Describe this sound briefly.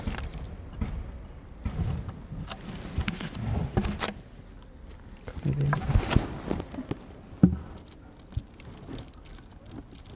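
Wooden beehive cover boards being handled and set down on the hive box: scattered light knocks and scrapes of wood on wood, irregular and spread through the whole stretch.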